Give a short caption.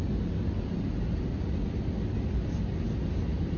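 Low, steady rumble of an Airbus A320-200 heard from inside the passenger cabin.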